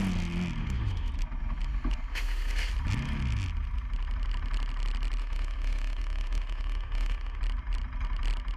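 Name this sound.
motorcycle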